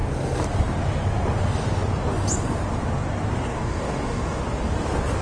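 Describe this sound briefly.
Steady outdoor backyard background noise.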